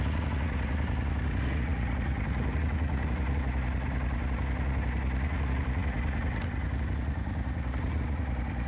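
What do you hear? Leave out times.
Aprilia Tuono Factory's 1000 cc 60° V-twin engine idling steadily, with no revving.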